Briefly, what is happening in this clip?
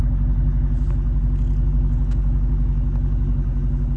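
A vehicle engine idling with a steady low rumble.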